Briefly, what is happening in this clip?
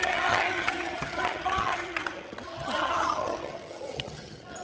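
Basketball being dribbled on a gym floor, bouncing repeatedly, over the chatter of spectators' voices in a large hall.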